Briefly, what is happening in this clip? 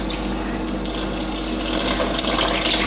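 Warm water poured in a thin stream from a kettle into a bread-maker pan of flour, splashing and trickling.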